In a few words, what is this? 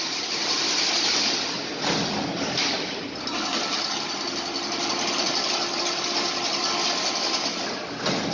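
fence machine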